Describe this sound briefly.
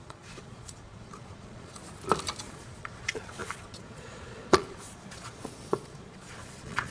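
Screwdriver tip clicking and scraping on the metal rim of a propeller shaft CV joint housing while the cover is pried up: scattered light metal clicks.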